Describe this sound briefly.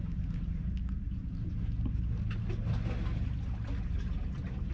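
Kitten eating wet cat food close up: many small, irregular wet chewing and smacking clicks over a steady low mechanical hum.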